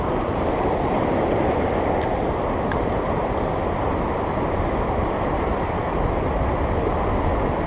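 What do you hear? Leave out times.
Steady rushing of a river running over rocky rapids.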